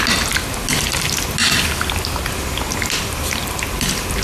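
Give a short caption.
Wooden chopsticks stirring and lifting saucy jjamppong noodles in a bowl.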